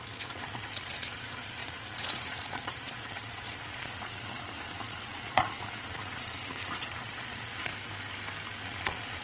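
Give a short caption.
Chicken drippings sizzling in a glass roasting dish on the hob, with a few scattered clinks.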